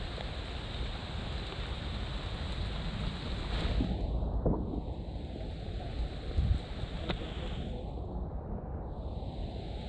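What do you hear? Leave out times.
Steady rushing noise, with a few brief clicks and knocks.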